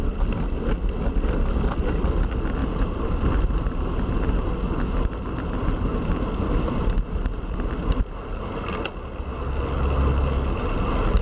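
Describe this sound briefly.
Steady wind and road rush from a road bike ridden at speed, with strong low rumble.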